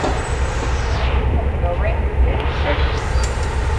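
Steady low roar of a glassblowing hot shop's gas burners and ventilation, with a fainter hiss above it.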